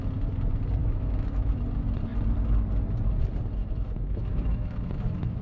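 John Deere 6715 tractor's diesel engine running steadily at working speed, heard from inside the cab, a dense low hum with a few steady low tones.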